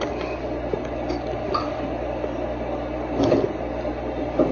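A low, steady hum, with a few faint clicks and a soft knock about three and a half seconds in.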